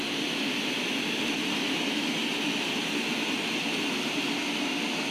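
Eufy RoboVac X8 robot vacuum running, its twin-turbine suction fan giving a steady whir with a low hum, as it sweeps up scattered rice and chips on a hardwood floor.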